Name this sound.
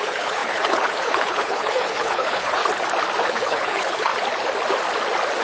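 stream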